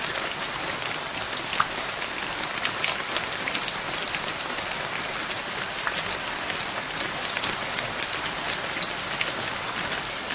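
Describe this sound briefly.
Steady rain falling.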